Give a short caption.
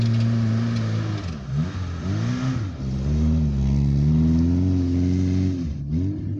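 VAZ 2101 Zhiguli with a swapped-in 1.7-litre Niva four-cylinder engine, revved hard while the car drifts on grass. The engine note drops and climbs again and again.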